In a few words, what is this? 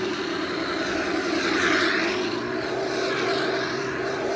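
RC tank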